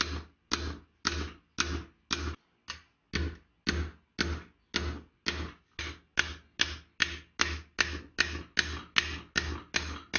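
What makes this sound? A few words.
hammer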